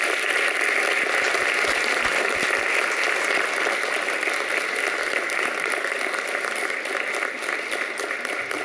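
Audience applauding steadily after a dance ends, easing slightly toward the end.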